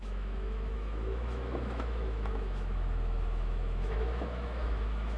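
Subaru WRX 2.0-litre turbocharged flat-four idling steadily through its stock axle-back mufflers, a low even exhaust hum.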